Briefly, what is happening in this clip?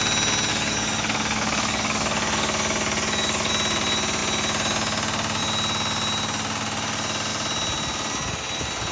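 Logik L712WM13 front-loading washing machine on a fast spin, a loud steady drone with a low hum.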